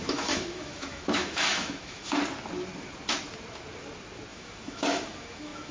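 Sharp knocks and clinks against a large aluminium steamer pot as seasoned duck pieces are packed into it: about seven separate hits spread over several seconds, the loudest about one and a half seconds in and again past halfway.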